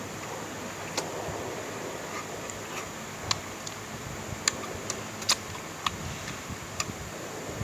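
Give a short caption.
Eating sounds from a meal of boiled chicken leg and rice: scattered sharp clicks and small taps as the chicken is pulled apart by hand and picked at with chopsticks on the plate, along with chewing, over a steady background hiss.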